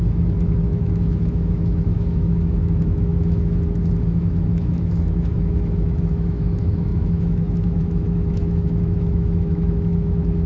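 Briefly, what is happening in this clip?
Cabin noise of an Airbus A320 rolling out on the runway after landing.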